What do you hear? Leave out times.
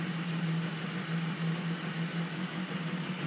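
BMW S1000RR inline-four engine idling steadily in neutral. The idle is rough, which the owner suspects comes from bad oxygen sensors in the warranty replacement exhaust.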